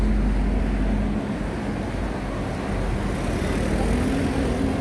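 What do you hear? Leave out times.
Street traffic: vehicles driving past.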